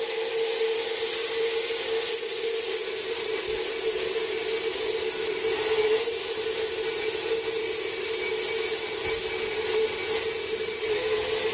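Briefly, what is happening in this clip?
Air-fed paint spray gun hissing steadily as it sprays a car's door panels, over a constant steady hum.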